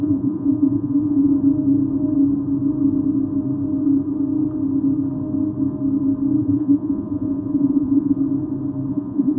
Jūrmala, Latvia, chimneys drone
geophone on the root of metallic chimney
Vidzeme, Latvija, 22 July 2020, ~18:00